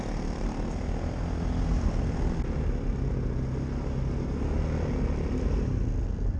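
Irbis Dingo T150 ATV's 150 cc single-cylinder engine running steadily as the quad is ridden through deep snow, its pitch wavering slightly with the throttle.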